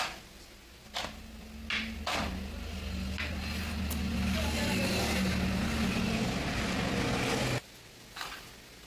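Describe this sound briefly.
Steel hex nuts clinking as they are picked up and set down one at a time on a wooden board and against each other: a scattered run of sharp metallic clicks.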